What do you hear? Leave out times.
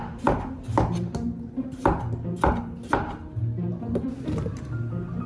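Chinese cleaver chopping peeled potatoes into chunks on a wooden cutting board.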